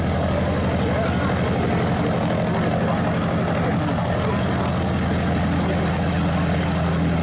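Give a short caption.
The four Wright R-3350 radial engines of a Boeing B-29 Superfortress running at low power as it taxis past, a loud, steady, deep engine sound with propeller beat.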